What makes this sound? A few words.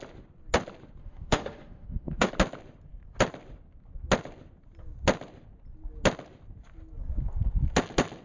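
gunshot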